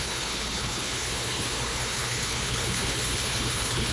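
Marinated steak sizzling steadily as it sears over high heat in a stainless steel skillet, with a low steady hum underneath.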